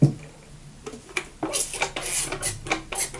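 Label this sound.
spray bottle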